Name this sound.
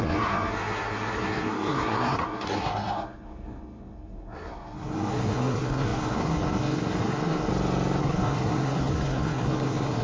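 car engine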